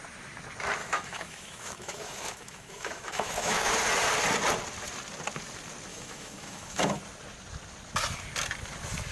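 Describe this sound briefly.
Gravel tipped from a steel wheelbarrow.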